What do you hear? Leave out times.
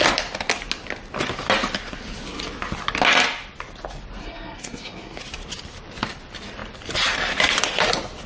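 Clear plastic packaging crinkling and rustling as it is handled and pulled open.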